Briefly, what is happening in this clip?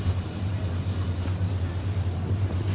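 Game-fishing boat's engines running at speed with a steady low drone, the wake water rushing and wind buffeting the microphone.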